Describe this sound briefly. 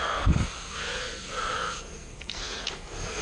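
Hands rubbing and pressing glue-down commercial carpet as it is tucked in along a seam, with close breathing.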